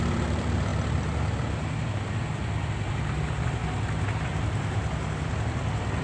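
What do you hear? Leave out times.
Antique farm tractor engines running at low speed as the tractors drive past one after another, a steady low engine note.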